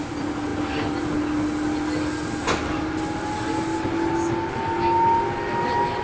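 Tobu 850-type electric train heard from inside its motor car while running: the traction motors and gears whine, rising slowly in pitch as the train gathers speed, over a steady rumble of wheels on track. One sharp click comes about two and a half seconds in.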